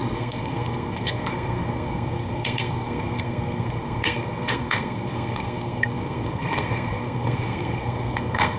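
Scattered sharp plastic clicks and snaps as the clip-fastened plastic bracket inside an LG G5 smartphone is worked loose by hand: a few light ticks, then the loudest snaps about four and five seconds in and another near the end.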